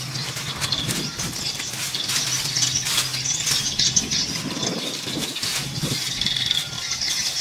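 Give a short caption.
Birds chirping, with scattered light knocks and rustles.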